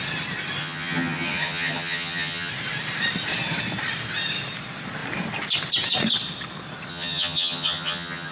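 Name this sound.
leaf rustle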